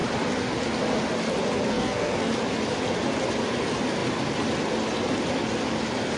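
Ornamental fountain's row of small bubbler jets splashing steadily into the pool.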